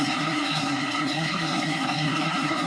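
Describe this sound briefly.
Many Swiss cowbells on a herd of cattle clanging together in a dense, unbroken jangle of overlapping tones.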